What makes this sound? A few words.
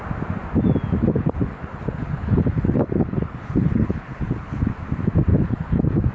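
wind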